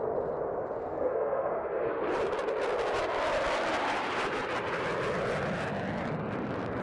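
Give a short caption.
Low-flying fighter jet passing close and fast.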